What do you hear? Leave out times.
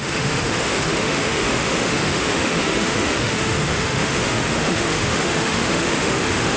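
Water spilling steadily over the gates of a canal lock flight.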